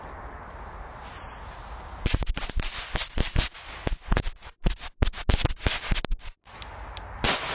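Firecrackers going off: a rapid, uneven run of loud, sharp bangs lasting about four seconds, beginning a little over one and a half seconds in, then a single further bang about a second later.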